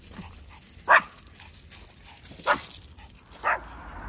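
Dog barking three times, short sharp barks with the first the loudest.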